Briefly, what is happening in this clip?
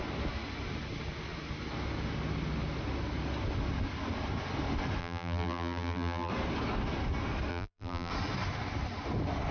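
Heavy diesel excavator engine running steadily, with a deep rumble and a steady engine hum.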